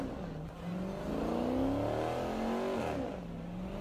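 Supercharged 6.2-litre Hemi V8 of a Dodge Hellcat Redeye revving hard while its rear tyres spin in a smoky burnout, the engine pitch climbing and dropping in repeated surges.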